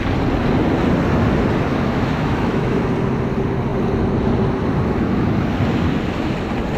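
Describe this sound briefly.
Ocean surf breaking and washing up the beach, with wind on the microphone.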